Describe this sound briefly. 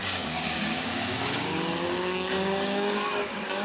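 Several compact demolition-derby cars' engines revving hard, their pitch rising and falling as they accelerate, with a few sharp hits of the cars ramming each other.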